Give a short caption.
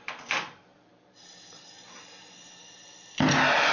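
A few light metal clicks and knocks.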